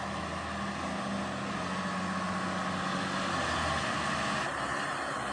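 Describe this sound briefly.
1990 M931A2 military tractor truck's Cummins 6CTA8.3 diesel engine running as the truck drives, its pitch stepping up and down with changes in speed and gear.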